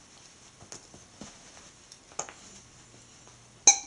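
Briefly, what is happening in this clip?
Jack Russell terrier chewing and mouthing a plush squeaky toy, with soft scattered clicks and rustles.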